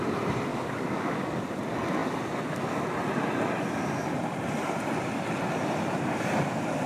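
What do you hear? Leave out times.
Steady hissing and rushing of steam vents and boiling hot-spring jets in a geyser basin, mixed with wind buffeting the microphone.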